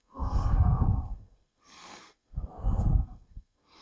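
A person breathing close to the microphone: two long, heavy exhales, with quieter inhales between them.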